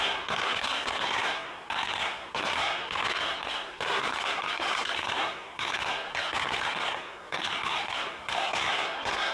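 A line of pistol shooters firing at once: a rapid, irregular volley of overlapping pistol shots, several a second, each with a ringing echo tail. A steady tone sounds over the last couple of seconds as the shooting goes on.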